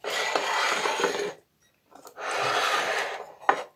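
Disposable aluminium foil tray rustling and scraping as it is handled, in two rasping bursts of about a second each, followed by a short sharp click near the end.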